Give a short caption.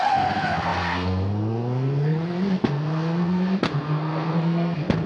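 Rally car engines at full throttle, climbing in pitch and dropping back again and again as they change gear, in several passes cut together with sudden breaks between them.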